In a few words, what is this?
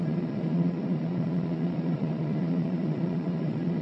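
airliner cabin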